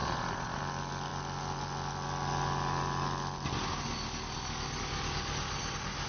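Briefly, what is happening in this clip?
Air-driven replica of Tesla's reciprocating mechanical oscillator, a steel piston machine on Teflon bearings with a magnetic spring, running on low-pressure compressed air. It makes a steady machine buzz whose pitch steps up and down several times.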